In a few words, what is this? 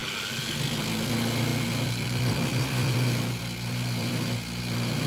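angle grinder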